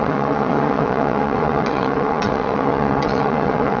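Braised lamb ribs and carrots simmering in a wok, a steady bubbling, with a few light clicks of a metal ladle against the wok in the middle.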